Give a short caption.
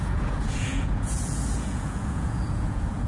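Street traffic: a steady low rumble of passing vehicles.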